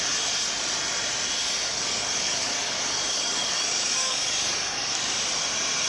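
Trauma helicopter's turbine engines running on the ground with the main rotor turning: a loud, steady rush of engine and rotor noise.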